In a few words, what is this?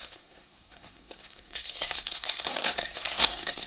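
card pack wrapper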